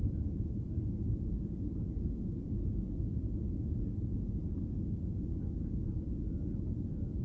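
Steady low rumble inside the cabin of a Boeing 737-800 in flight: its CFM56-7B jet engines and the airflow over the fuselage, heard from a window seat over the wing.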